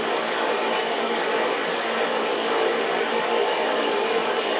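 A steady machine hum with an even hiss, holding the same level throughout.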